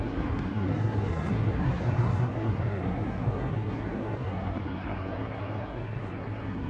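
Egli Kawasaki 1000's air-cooled inline-four engine idling steadily, with a brief dropout just after the start.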